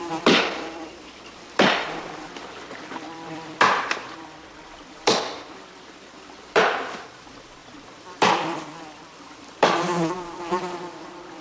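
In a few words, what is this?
axe chopping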